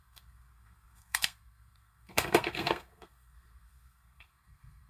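A lipstick tube and its cap handled in the hands: one short click, then about a second later a brief run of rapid small plastic clicks and rattling.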